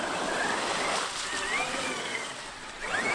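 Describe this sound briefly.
Traxxas X-Maxx brushless electric RC monster truck driving through deep water: its motor whine rises and falls in pitch with the throttle over a steady splashing and spray of water.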